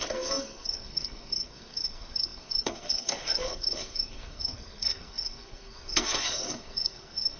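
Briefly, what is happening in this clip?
Insects chirping without a break: a high, rapid, evenly pulsing trill over a steady high buzz. About a dozen sharp clicks and knocks break in at irregular intervals.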